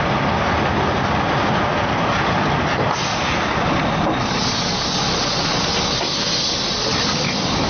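Livestock transport tractor-trailer running close by, a steady heavy-vehicle engine and road noise, with a sharp hiss coming in about three seconds in.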